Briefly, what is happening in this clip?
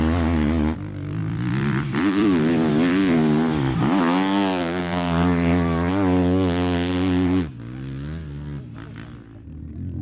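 Dirt bike engines revving hard through a dirt corner and over a jump, the pitch climbing and falling with each throttle blip and gear change. Several bikes pass in turn, and the engine note dips between passes.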